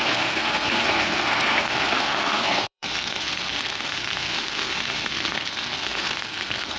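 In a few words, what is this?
frying food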